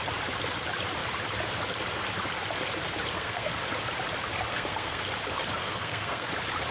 Zhonggua Rd., Puli Township, 南投縣 - Small streams
The sound of water streams
Zoom H2n MS+XY
21 April, ~11:00